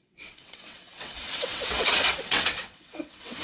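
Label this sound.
cat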